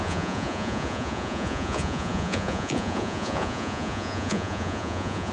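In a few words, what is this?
car door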